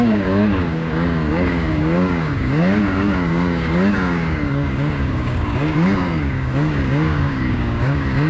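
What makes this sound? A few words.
snowmobile engine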